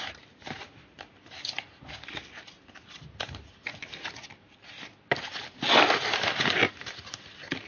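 Cards being handled: a crinkly paper rustle with scattered light clicks, and a louder rustle about six seconds in as a card is brought up.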